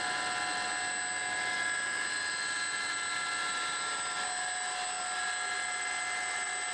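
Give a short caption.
Aérospatiale Gazelle helicopter in cruise flight, heard from inside the cabin: the turbine and rotors run steadily, a constant noise with several high, steady whining tones over it, unchanged in level throughout.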